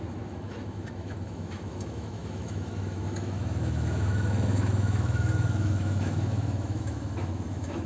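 A vehicle engine running nearby, its low hum swelling to its loudest about four and a half seconds in and then fading, with a few faint clicks from a timing belt being worked onto its sprockets by hand.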